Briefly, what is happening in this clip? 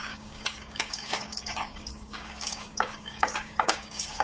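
A metal spoon clinking against cookware as raw peanuts are spooned into hot oil.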